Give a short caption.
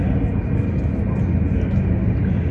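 Steady low rumble of airport ramp noise and jet engines, muffled through terminal glass.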